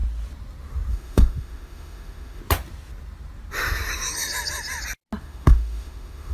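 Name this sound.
knocking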